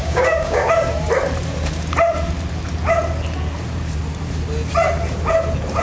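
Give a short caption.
A dog barking in quick runs of short, high yaps with short pauses between the runs, over a steady low hum.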